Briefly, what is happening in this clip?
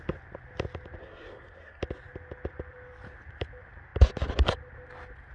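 Footsteps crunching through dry leaf litter and twigs, with brush crackling and snapping.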